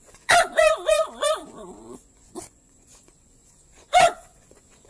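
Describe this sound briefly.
A dog barking.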